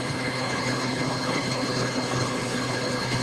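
Homemade turbocharger-based jet engine on a jet bike running steadily: a loud low hum with a thin high whine over it.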